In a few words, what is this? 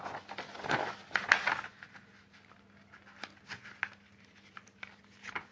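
paper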